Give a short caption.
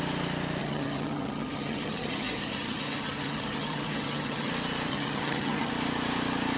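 Two-stage snowblower's Briggs & Stratton engine running steadily under load as the machine clears snow.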